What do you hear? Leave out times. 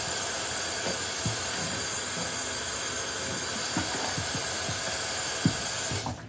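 Kitchen tap running hard into a sink full of sudsy water.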